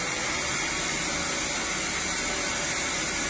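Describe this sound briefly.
CNC lathe running, its spindle turning the chucked workpiece with a steady whir and a high whine.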